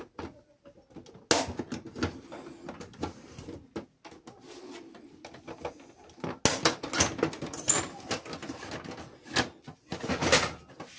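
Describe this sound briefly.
Irregular plastic clicks, knocks and scraping as hands work the plastic housing of a Canon i-SENSYS LBP6670dn laser printer, prying at its covers and latches.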